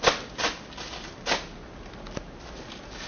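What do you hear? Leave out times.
A cat scrabbling and scuffing on a tiled floor as it wrestles a plush toy: a few faint clicks.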